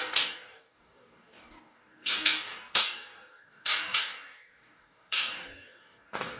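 A hammer striking the welded joints of a steel square-tube frame, about nine blows in singles and pairs, each ringing briefly.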